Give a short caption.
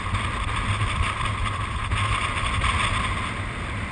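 Airflow rushing over the camera microphone of a paraglider in flight.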